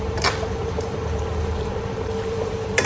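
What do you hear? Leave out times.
Stainless steel slotted skimmer stirring wet cabbage in broth in a nonstick wok.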